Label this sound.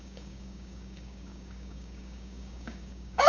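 rooster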